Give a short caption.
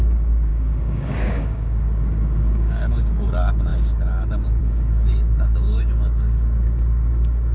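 Steady low rumble of a car's engine and tyres on asphalt, heard from inside the cabin while driving.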